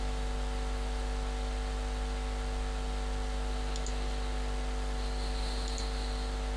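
Steady electrical hum on the recording, made of several held tones, with a few faint computer mouse clicks about three and a half and five and a half seconds in.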